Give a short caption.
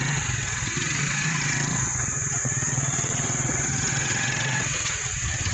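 Outdoor ambience.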